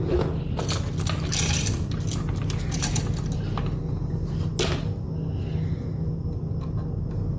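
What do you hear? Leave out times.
Scattered light metallic clicks and taps from wiring a 3-way light switch by hand: copper wires being bent and twisted with pliers, the switch's metal strap and screws knocking, and a screwdriver on a terminal screw.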